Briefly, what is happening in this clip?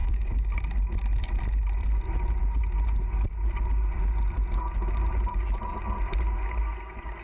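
Wind buffeting a mountain-bike action camera's microphone as the bike rolls down a rough dirt singletrack, a loud low rumble with rattle from the trail.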